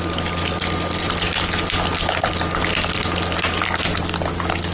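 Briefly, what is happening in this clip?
Balloon whisk beating softened cream cheese in a glass bowl.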